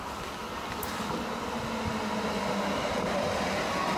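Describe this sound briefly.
Light rail tram approaching and passing close by.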